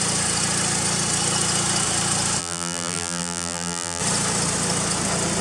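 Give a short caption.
Mitsubishi Lancer Evolution IV's turbocharged 4G63 2.0-litre inline-four idling steadily.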